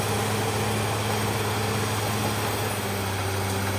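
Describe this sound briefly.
CAT D6R XL bulldozer's diesel engine running steadily as it pushes brush.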